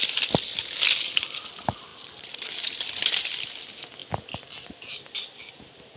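Fingers scraping and breaking open dry termite mud tubes on tree bark: gritty scratching and crumbling in short bursts, with several sharp taps, the loudest about half a second in.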